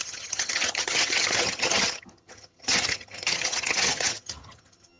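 Thin clear plastic wrapping crinkled and pulled off by hand, in two spells of crackling about two seconds each, with a short pause between them.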